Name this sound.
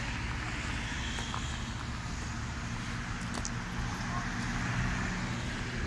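road traffic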